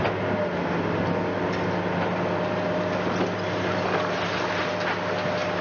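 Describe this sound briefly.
Hitachi KMC 520 BTV high-reach demolition excavator running steadily, its diesel engine humming under a steady hydraulic whine, while its demolition attachment crunches concrete at the top of the building and debris knocks and clatters down.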